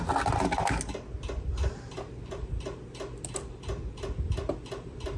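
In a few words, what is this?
ticking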